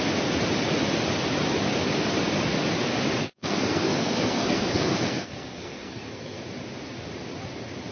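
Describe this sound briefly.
A shallow, rocky river rushing over stones: a steady rush of water.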